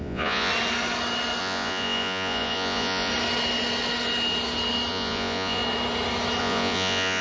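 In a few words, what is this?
leaf blower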